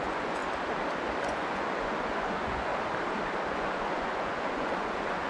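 Steady rush of a stream's flowing current, with a few faint ticks in the first second and a half.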